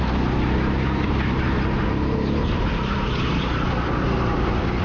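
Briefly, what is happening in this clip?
Go-kart engine heard from the driver's seat, its pitch rising and falling over and over as the kart speeds up along the straights and slows for the corners, with the tyres squealing in the bends.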